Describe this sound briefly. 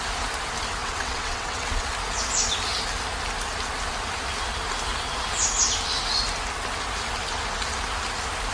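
Heavy rain falling steadily on a van's roof and windows, an even hiss over a low rumble.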